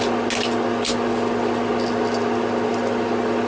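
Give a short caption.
A steady hum, with a scatter of light clicks and taps from a salt shaker and from hands turning raw chicken breasts on a metal baking tray.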